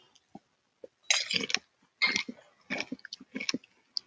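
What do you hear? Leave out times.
Irregular clicks and short rustling noises close to the microphone.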